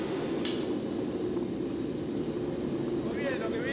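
Propane forge burner running with a steady, loud roar. A single sharp knock comes about two-thirds of a second in, and a man's voice starts near the end.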